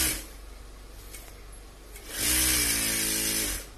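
Juki DDL-8700 single-needle lockstitch industrial sewing machine running in two bursts. A short one winds down just after the start, and a longer one of about a second and a half begins about two and a half seconds in. Each quickly rises to speed, holds, then winds down. It now runs normally after resistor R26 was removed from the power board to clear error 924.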